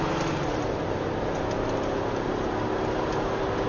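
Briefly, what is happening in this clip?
Steady engine and road noise inside a moving patrol car's cabin.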